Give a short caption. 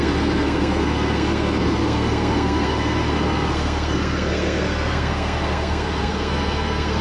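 A 42 hp LS compact tractor's diesel engine running steadily as the tractor drives across the grass.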